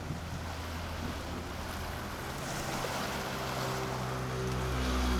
Zhongzheng Rd., Tamsui Dist. - Waves and Traffic Sound
Wind, Waves, Traffic Sound
Sony PCM D50
4 April 2012, 07:20